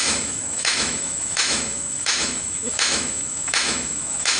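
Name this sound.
hammer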